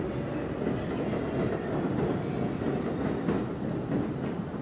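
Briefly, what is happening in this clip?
R62A subway train running along elevated track, with a steady rumble of steel wheels and a few sharp clacks over rail joints, fading as it moves away.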